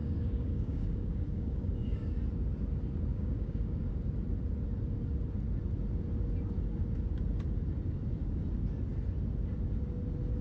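Cabin noise inside an Airbus A319-112 on approach with flaps extended: a steady roar of its CFM56 engines and rushing airflow, with a constant hum running through it.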